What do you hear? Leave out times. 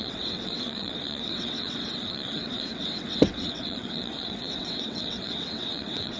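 Night insects chirping in a steady, fast-pulsing high trill.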